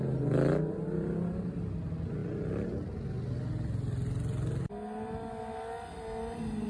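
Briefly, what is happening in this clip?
Motorcycle engines revving as riders wheelie.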